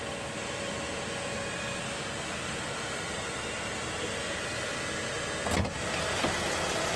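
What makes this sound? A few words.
van engine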